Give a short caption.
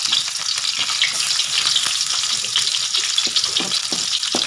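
Sliced shallots and garlic sizzling in hot oil in a wok as they are sautéed until soft.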